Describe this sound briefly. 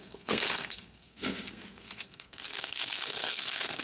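Plastic-foil wrapper of a trading-card pack crinkling as it is handled.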